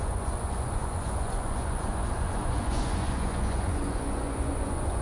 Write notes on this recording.
Cicada cry, traffic sound, In the bamboo edge